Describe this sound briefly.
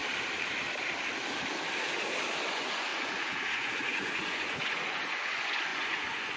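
Beach ambience: small waves washing on a sandy shore as a steady hiss.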